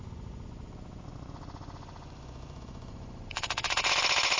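Rifle shot played back slowed down: a low rumble, then about three and a half seconds in a sudden loud blast that stutters in a fast, even flutter and rings on for about two seconds before fading.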